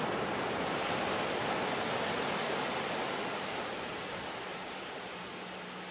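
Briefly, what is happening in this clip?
Ocean surf on a sandy beach.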